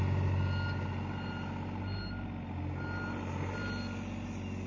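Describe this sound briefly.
John Deere 35G compact excavator's diesel engine running under varying load, rising and falling.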